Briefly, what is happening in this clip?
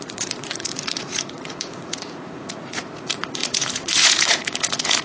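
Clear cellophane lollipop wrapper crinkling as it is handled and pulled off the candy. It comes in bouts of sharp crackling.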